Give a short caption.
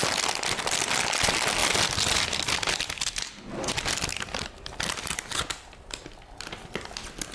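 Close-miked crunching and chewing of crisp Balaji chips.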